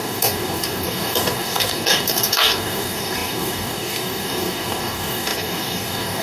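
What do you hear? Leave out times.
Sparse small clicks and taps from hands working fly-tying tools at a vise, over a faint steady background.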